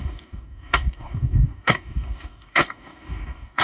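Repeated sharp blows of a tool striking wood, evenly spaced about one a second, five in all.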